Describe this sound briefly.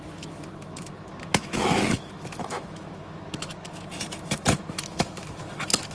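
Scattered small clicks, taps and scrapes of things being handled.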